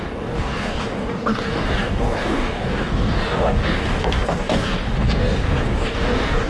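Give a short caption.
Wind buffeting the microphone over water sloshing against a small boat, with scattered short clicks and knocks from rod and reel while a tuna is fought to the boat.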